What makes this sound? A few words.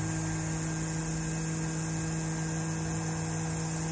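human voice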